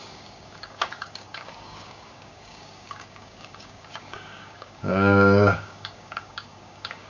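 Light plastic clicks and taps as the opened joystick's case and parts are handled on a mat. About four and a half seconds in comes a brief, steady low hum, the loudest sound here.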